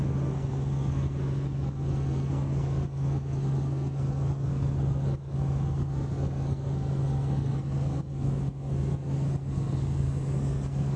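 Helicopter in level flight heard from inside the cabin: a steady rotor and engine noise with a strong low hum that holds one pitch throughout.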